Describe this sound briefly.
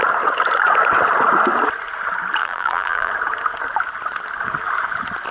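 Muffled underwater water noise picked up by a camera held below the surface.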